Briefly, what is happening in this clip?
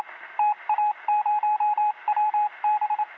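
Morse-code style beeping: a single steady tone keyed on and off in irregular groups of short and longer beeps over a hiss of radio static, with a narrow, radio-like sound.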